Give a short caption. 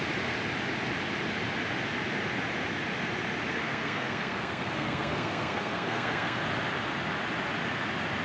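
Waterfall: white water rushing steadily down wide, stepped rock ledges and over a shallow rocky bed.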